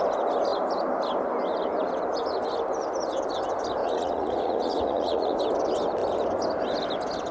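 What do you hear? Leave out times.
ATR 72's twin Pratt & Whitney PW127 turboprops running as the aircraft rolls along the runway after landing.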